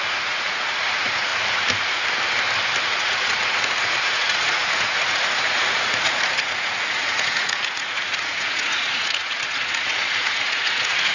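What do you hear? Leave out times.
Model freight train rolling past on the layout track: a steady rushing clatter of wheels on rails.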